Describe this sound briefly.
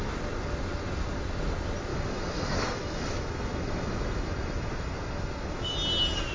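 Continuous engine and road noise of a TVS Apache RTR 160 4V motorcycle being ridden in traffic. A vehicle horn sounds several times.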